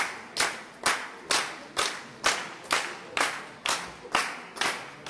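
Rhythmic clapping in unison, about two claps a second, each clap echoing in the large hall.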